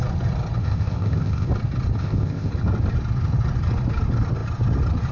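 Low, unsteady rumble of wind buffeting the microphone on an open boat at sea, with a few faint knocks.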